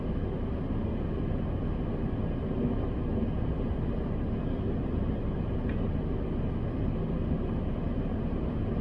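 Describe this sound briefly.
Steady low rumble inside a parked car's cabin, as of the car's engine idling.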